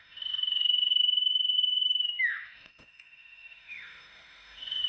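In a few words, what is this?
songbird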